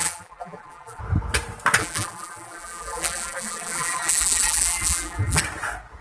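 Sharp mechanical clicks and light clatter of small hard objects, with a pair of clicks about one and a half seconds in and a quick run of about eight to ten clicks about four seconds in.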